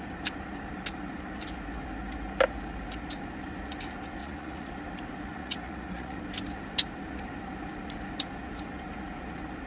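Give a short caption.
Irregular sharp clicks and snaps of small resin supports breaking off 3D-printed parts, over a steady low background hum.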